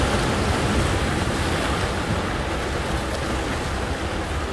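Sea surf washing over a rocky shoreline, a steady rushing noise, with wind rumbling on the microphone.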